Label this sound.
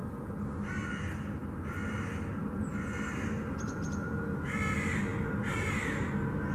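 crow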